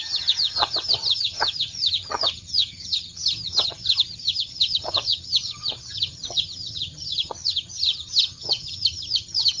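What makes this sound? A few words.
chick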